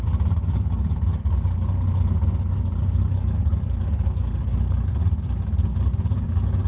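2014 COPO Camaro drag car's V8 engine running at low speed as the car drives off, a steady, deep exhaust note.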